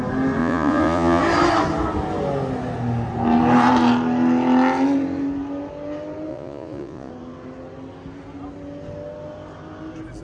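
Aston Martin sports car engine accelerating hard on the track, its note rising in pitch and loudest about three and a half seconds in, then settling to a quieter, lower, steady drone.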